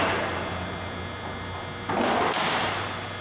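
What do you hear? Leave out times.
Steady electric hum of a horizontal boring mill under power.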